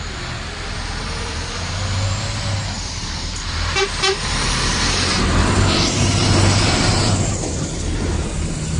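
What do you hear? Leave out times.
Lorries driving by with their diesel engines running, the engine note rising and falling as they pass.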